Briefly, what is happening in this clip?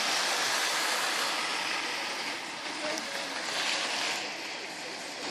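Road traffic.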